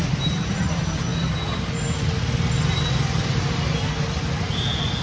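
City street traffic: a steady rumble of passing vehicles with voices in the background, and a short high rising tone near the end.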